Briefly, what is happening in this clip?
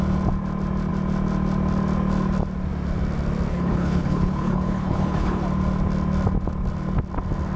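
Honda scooter's engine running steadily at cruising speed under a ragged wind rumble on the action camera's microphone.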